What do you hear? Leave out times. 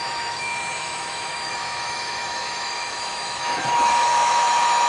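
Electric heat gun blowing steadily, a rush of air over a thin whine from its fan motor, as it heats a snowmobile handguard mirror's stem to soften it for bending.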